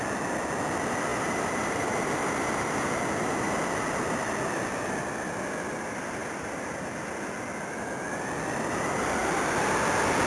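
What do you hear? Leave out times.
In-flight sound of an electric RC Optima XL glider recorded on board: the whine of its TGY AerodriveXp 35-48 1100Kv brushless motor and 9×6 propeller over heavy wind rush on the microphone.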